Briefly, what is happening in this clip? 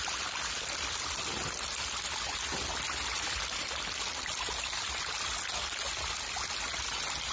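A dense crowd of hybrid magur catfish thrashing and splashing at the surface of shallow water as they feed: a steady mass of many small splashes and water patter.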